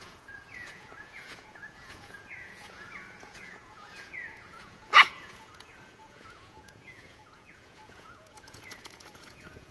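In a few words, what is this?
animal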